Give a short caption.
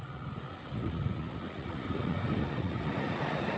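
Diesel-electric locomotive hauling a rake of stainless steel passenger coaches, approaching and passing at speed.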